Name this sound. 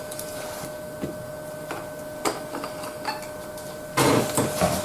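scissors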